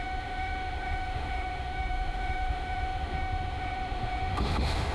Mingde St., Huatan Township - Near the railway
Near the railway, Bird call, Traffic sound, The train passes by
Huatan Township, Changhua County, Taiwan, March 2017